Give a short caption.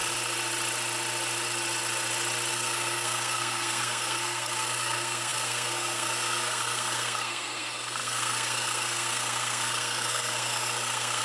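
Mini lathe running with a wood block spinning in its chuck, while a flexible-shaft rotary grinder mounted on the tool post cuts into it: a steady machine whine over a high hiss.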